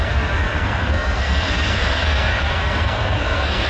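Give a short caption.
Boeing 737's CFM56-7B turbofan engines spooling up to takeoff thrust for the takeoff roll.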